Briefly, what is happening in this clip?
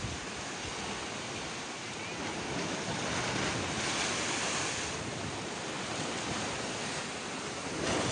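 Sea surf surging and breaking against the foot of a rocky cliff, a continuous wash of water, with wind buffeting the microphone.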